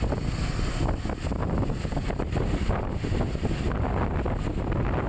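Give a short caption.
Steady rumble of motor vehicles running, with no clear start or stop.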